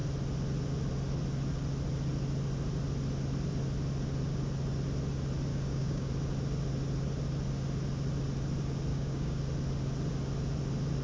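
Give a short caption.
Helicopter in flight heard from inside the cabin: a steady engine and rotor drone with a strong low hum that holds one even pitch.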